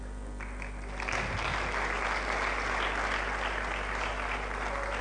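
Congregation clapping and applauding, coming in about half a second in and carrying on steadily.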